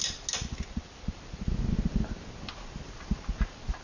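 Handling noise: low rumbles and scattered light knocks and ticks, with a few sharp crackles in the first half second, as a hand-held camera is moved and a hand brushes engine parts.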